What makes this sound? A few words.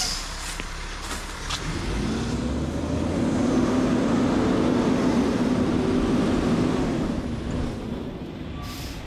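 garbage truck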